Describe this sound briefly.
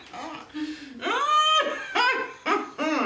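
A woman laughing in short repeated bursts, with one long rising.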